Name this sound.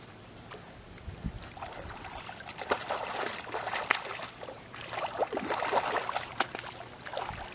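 fish splashing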